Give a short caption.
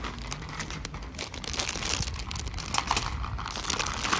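Plastic grocery bag and a bagged salad crinkling and rustling as they are carried and handled, over a low steady rumble.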